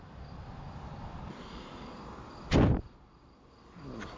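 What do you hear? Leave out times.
A Saker 4-inch 20-volt battery mini chainsaw winds down and stops.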